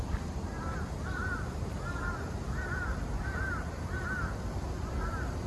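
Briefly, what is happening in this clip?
A crow cawing.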